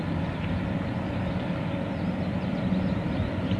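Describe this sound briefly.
Engine of a passing tour boat running across the water: a steady low hum.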